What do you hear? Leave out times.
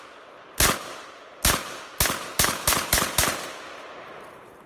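JTS12 semi-automatic 12-gauge shotgun firing ten shots of high-brass birdshot, each trailing off in an echo.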